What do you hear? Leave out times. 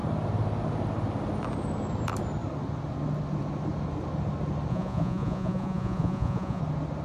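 Diesel railcar of a limited express train running under power, heard from inside the passenger car.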